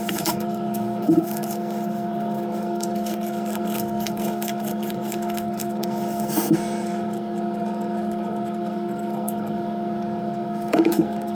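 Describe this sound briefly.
Cardstock being folded and pressed by hand: scattered light taps and crinkles of paper, seven or so sharp clicks spread through, over a steady hum.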